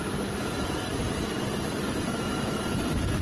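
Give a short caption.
Steady whir and hum of a running PE pipe extrusion line: the pumps and motors of its vacuum sizing and cooling tanks.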